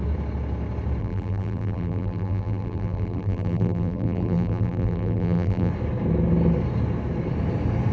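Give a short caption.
Caterpillar C13 ACERT inline-six diesel engine of a 2009 NABI 40-foot transit bus, heard from inside the bus, running with a steady low drone.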